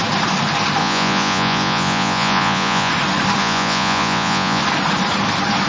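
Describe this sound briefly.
Steady hiss from a gas stove with a frying pan of sliced pumpkin and potato cooking in mustard oil, even and unbroken.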